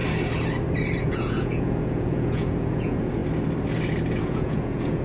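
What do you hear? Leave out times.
Class 170 Turbostar diesel multiple unit running, a steady low rumble and hum from the engine and wheels heard inside the gangway between carriages.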